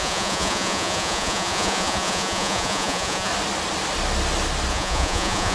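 Typhoon wind and heavy rain, a steady rushing noise; a low rumble joins about four seconds in.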